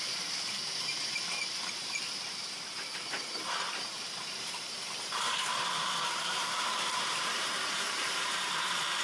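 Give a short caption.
Model railway goods train running on sectional track: a steady whirring rattle of motor and wheels.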